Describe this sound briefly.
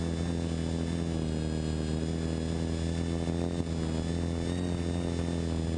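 Xaircraft 600 v2 quadcopter's electric motors and propellers running at a steady speed: a loud, even hum with a slight waver in pitch.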